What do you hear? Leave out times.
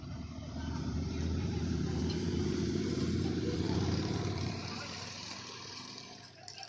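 Highway traffic passing by.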